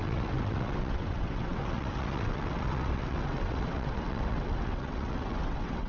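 Steady rumble of vehicle engines and traffic.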